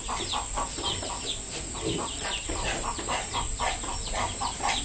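Chickens clucking in a steady quick run, about four to five clucks a second, with higher, thin falling chirps mixed in.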